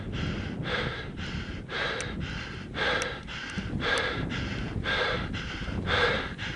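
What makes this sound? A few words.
breathing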